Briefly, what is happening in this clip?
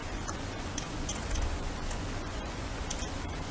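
Scattered soft clicks of a computer mouse and keyboard over a steady hiss and low hum of the microphone.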